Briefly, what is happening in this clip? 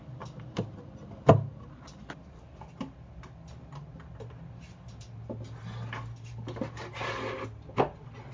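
Workshop assembly sounds: scattered knocks, clicks and rubbing of wood panels and metal ball-bearing drawer slides as the slides are fitted to a cabinet side.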